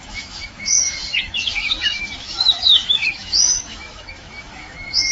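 Birds chirping: short, high calls scattered through, one of them a quick curved note near the middle, over a faint low rumble.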